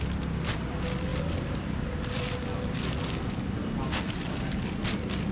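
Busy market ambience: a steady low rumble with indistinct background voices, and a few short crinkles of plastic bags of frozen seafood being picked up and sorted.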